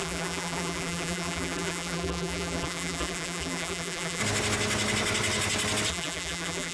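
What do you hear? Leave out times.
Fingernails scratching and scraping loose, poorly adhered spray paint off an M1A rifle stock, in stretches that swell and fade, over a steady low hum.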